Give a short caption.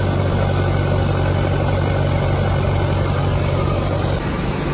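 Gleaner F2 combine running with its unloading auger turning, a steady heavy machine drone while shelled corn pours from the auger spout into a wagon.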